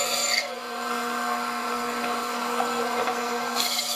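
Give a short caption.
Bandsaw running with a steady motor hum.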